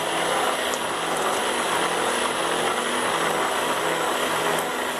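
Handheld electric immersion blender running steadily with a constant motor hum, its blade mixing cottage cheese in a plastic cup.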